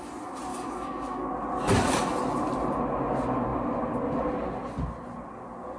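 Bags and clothes being handled and set down, with a sharp knock about one and a half seconds in and a softer thump near the end, over a steady low rumble that swells and fades.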